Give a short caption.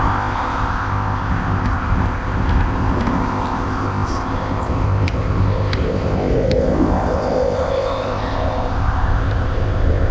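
City road traffic heard from a bicycle: a steady noise of passing cars.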